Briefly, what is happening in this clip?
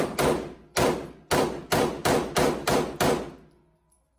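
Semi-automatic pistol fired about a dozen times in quick succession on an indoor range, each shot ringing off the walls.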